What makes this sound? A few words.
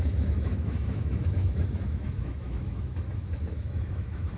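freight train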